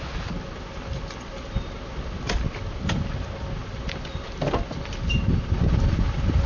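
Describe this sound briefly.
Rain with wind gusting over the microphone, rumbling unevenly.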